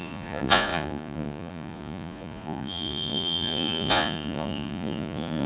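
Sharp metal clinks of spanners and tools on the motorcycle's front suspension, three of them spread out, with a high metallic ringing held for about a second in the middle.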